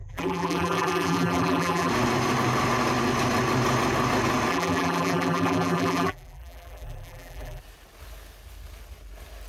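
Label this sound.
blender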